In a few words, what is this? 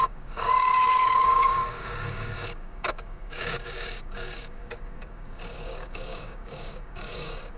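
wood lathe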